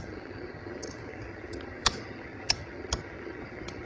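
A handful of sharp, short clicks and taps at irregular intervals, the loudest about two seconds in, over a low steady hum.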